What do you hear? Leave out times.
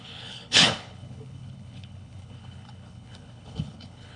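Handling noise from fitting a plastic trolling-motor receptacle plate with a screwdriver.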